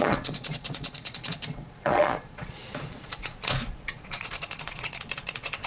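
The trigger switch of a Weller D550 soldering gun being worked over and over, a fast run of dry clicks at about ten a second, to spread freshly sprayed contact cleaner through its contacts. Two brief louder bursts of sound break the clicking about two and nearly four seconds in.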